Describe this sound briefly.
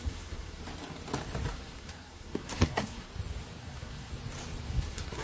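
Wooden beehive frames being handled in a Langstroth hive box: scattered knocks and clicks of wood on wood as frames are shifted and lifted out, over a low rumble.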